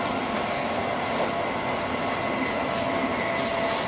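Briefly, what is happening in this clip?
Crossrail Class 345 electric multiple unit running between stations, heard from inside the carriage: a steady rumble of wheels on track with a steady whine, occasional clicks over rail joints, and a couple of brief hisses.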